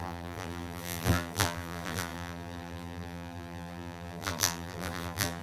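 Plastic lure box being handled: scattered sharp clicks and knocks from its latches and lid as it is opened and shut, with two louder ones about a second in and a cluster near the end.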